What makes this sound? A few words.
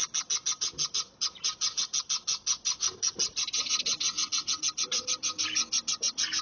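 budgerigar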